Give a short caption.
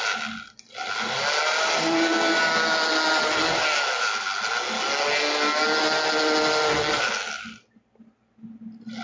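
Small handheld rotary tool with a fine drill bit drilling holes in a 1.2 mm sheet of old-coin metal, its whine rising and falling in pitch as the bit loads and unloads.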